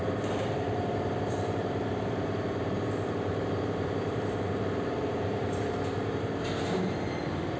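Steady mechanical drone of running workshop machinery, holding a few even tones, with a couple of faint clicks about half a second in and near the end.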